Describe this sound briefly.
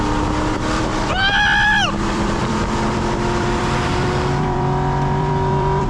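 C6 Corvette Grand Sport's 6.2-litre LS3 V8 with long-tube headers, heard from the cabin while accelerating hard on the highway.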